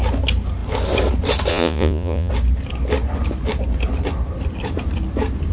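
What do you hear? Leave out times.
Close-miked eating of noodle soup and kimchi: chewing and mouth sounds with many small clicks.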